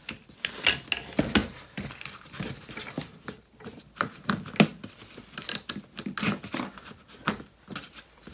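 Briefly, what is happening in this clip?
Irregular clicks, clinks and knocks of hand work with metal parts on a wooden workbench: quick-grip bar clamps being taken off, and a steel jig plate, screws and a jubilee clip being handled around an anti-roll bar.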